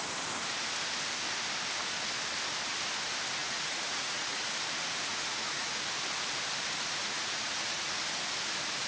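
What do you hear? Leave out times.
Loud, steady rush of a small waterfall and rapids: white water tumbling over rocks and spilling over a low weir.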